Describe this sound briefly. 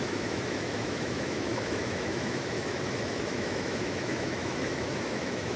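Steady, even rushing of water, with no breaks or single events.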